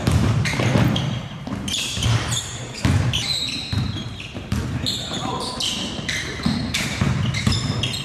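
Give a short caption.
Basketball being dribbled on a hardwood gym floor, a run of irregular bounces, with people talking over it.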